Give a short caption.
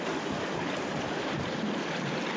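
Sea surf washing over shoreline rocks: a steady hiss of waves, with a few faint clicks.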